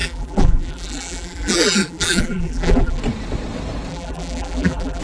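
A heavy thump about half a second in, then a couple of short scuffing bursts, as passengers climb into the back seat of a car and settle in.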